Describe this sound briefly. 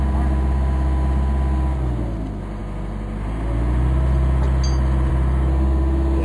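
Diesel engine of a John Deere digger running steadily while it holds a chained concrete block.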